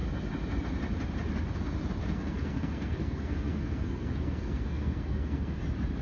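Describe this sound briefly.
Freight train cars rolling past steadily: centerbeam flatcars and tank cars, their steel wheels running on the rails with a continuous rumble.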